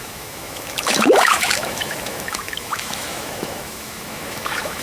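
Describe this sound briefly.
Water splashing in the shallows as a carp is released at the lake's edge.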